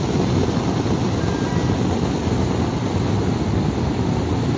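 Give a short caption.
Shiploader loading iron ore: ore pouring down the chute into a bulk carrier's hold, with the loader's machinery running, making a loud, steady rush of noise.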